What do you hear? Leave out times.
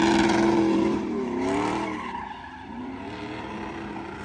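Pickup truck doing donuts.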